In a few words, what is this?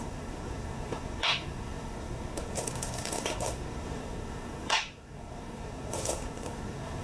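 go stones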